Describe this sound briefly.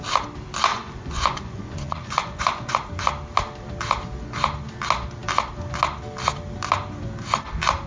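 Kitchen knife slicing shallots on a wooden cutting board.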